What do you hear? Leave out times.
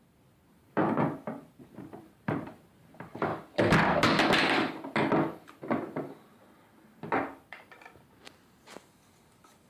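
Grey PVC pipe elbows and fittings being handled and pushed together: scattered hard plastic clicks and knocks.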